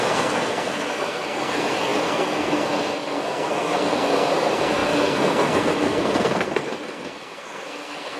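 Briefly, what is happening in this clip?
Freight train of covered hopper cars rolling past close by: steel wheels clattering over the rail joints in a rapid clickety-clack over a steady rolling rumble, the loudness pulsing with each passing car.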